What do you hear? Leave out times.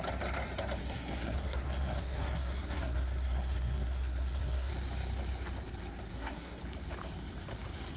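2015 Toyota 4,000 lb-capacity forklift driving about on gravel, its engine running low and steady, swelling and easing with the throttle.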